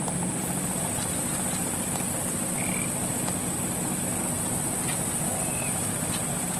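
Swamp ambience: frogs calling with a few short chirps, over a steady high-pitched drone.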